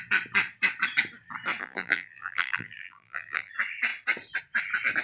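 A flock of domestic laying ducks quacking, a rapid run of short calls one after another.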